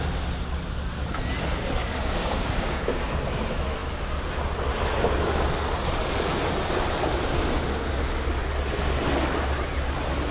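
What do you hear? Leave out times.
Small surf washing up the sand and around concrete pier pilings in gentle swells, over a steady low rumble of wind on the microphone.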